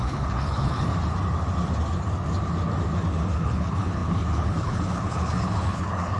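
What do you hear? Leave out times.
Street traffic beside a tram line.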